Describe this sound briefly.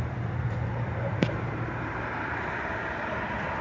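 Steady low rumble of outdoor traffic.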